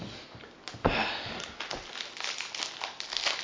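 A person sitting down heavily on a cushioned couch, a soft thump with a rustle about half a second in, followed by light, irregular crinkling and rustling as he handles something in his hands.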